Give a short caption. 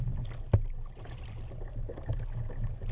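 Kayak being paddled: the paddle dips and splashes in uneven swells, and water washes along the hull, over a steady low rumble, with occasional sharp knocks.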